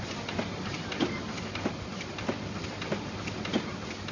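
1986 Miller TP 104 four-colour sheetfed offset printing press running, with a steady mechanical clatter and a sharp clack repeating about every two-thirds of a second.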